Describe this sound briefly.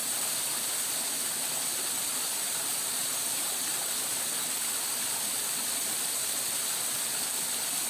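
Small rock cascade waterfall, water splashing steadily down several ledges of stacked stone: an even, unbroken rush.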